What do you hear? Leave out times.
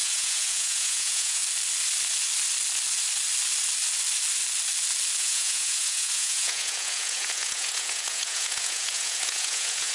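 Thick steaks sizzling in hot oil in a frying pan, a steady loud hiss.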